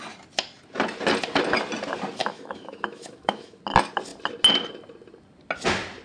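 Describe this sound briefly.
Kitchen clatter: irregular knocks of a knife on a round wooden chopping board as a cucumber is sliced, with scraping and clinks of bowls being handled.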